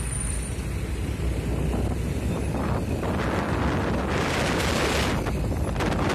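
Wind buffeting the microphone of a moving vehicle over a steady low road and engine rumble, the gusts growing stronger about halfway through.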